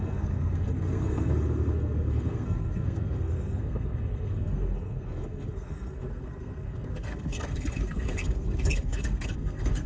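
Low engine and road rumble heard inside a semi-truck's cab while driving, easing about halfway through, with a run of short clicks and rattles in the last few seconds.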